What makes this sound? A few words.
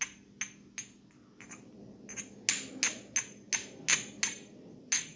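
crystal wand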